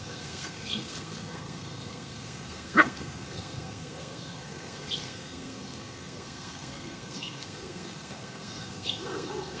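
A puppy gives one short, sharp yip about three seconds in. A few faint, short high chirps come and go in the background.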